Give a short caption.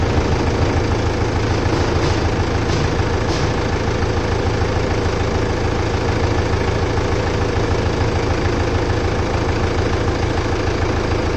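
Mahindra 585 DI tractor's diesel engine idling steadily.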